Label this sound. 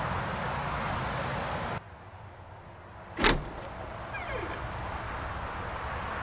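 ambience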